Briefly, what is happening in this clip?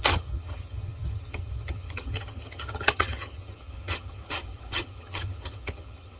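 Light knocks and clacks of split bamboo slats being fitted into a bamboo wall, over a steady high insect buzz.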